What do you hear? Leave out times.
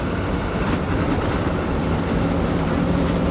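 TNSTC bus's diesel engine running under load, heard from the cab, with occasional knocks and rattles. The engine grows a little louder.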